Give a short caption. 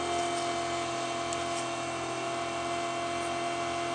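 A steady machine-like whine with a clear pitch and a row of overtones, like a motor running.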